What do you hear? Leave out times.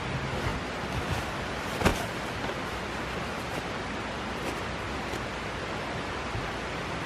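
Steady wind-like rushing noise, with a few short sharp clicks as the stuffed sleeping bag and other camping gear are handled.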